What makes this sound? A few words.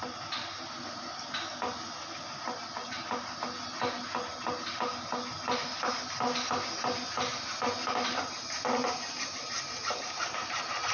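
hacksaw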